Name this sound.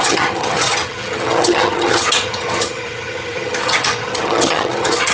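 toy mechanism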